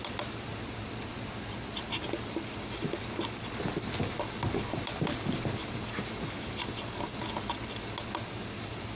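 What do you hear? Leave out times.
Italian greyhound puppy playing with a plush toy on carpet: soft rustling and sharp little clicks, over many short, high chirps repeated irregularly throughout.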